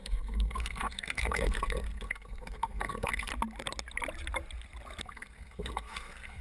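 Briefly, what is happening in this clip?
Water sloshing and gurgling around a camera on a speargun in rough, shallow surf along rocks, with a low rumble of surge and scattered clicks.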